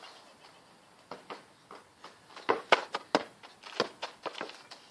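A run of irregular knocks and taps, several a second, starting about a second in and loudest around three seconds in.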